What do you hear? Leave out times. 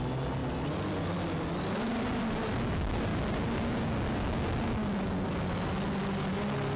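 A small multirotor drone's motors and propellers buzzing loudly up close.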